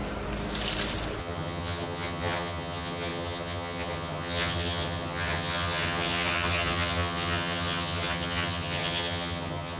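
A steady, high-pitched insect chorus trilling without a break, with a few faint rustles.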